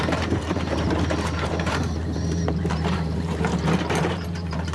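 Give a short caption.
Komatsu PC45 mini excavator's diesel engine running steadily, with frequent clanks and knocks from the bucket and rubble as it works the broken road surface.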